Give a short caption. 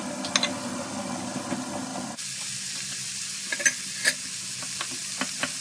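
Sliced onions frying in butter in a nonstick pan, sizzling as they are stirred with a wooden spatula that clicks and scrapes against the pan now and then.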